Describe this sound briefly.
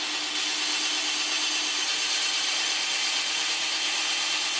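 Power drill running a threaded-rod lead screw to raise and lower the saw blade of a homemade table saw.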